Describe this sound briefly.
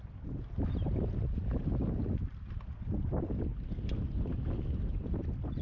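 Strong wind buffeting the microphone, rising and falling in gusts, with choppy water slapping against a kayak's hull in short splashes.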